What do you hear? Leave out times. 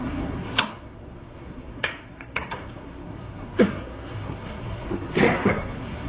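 Snooker break-off.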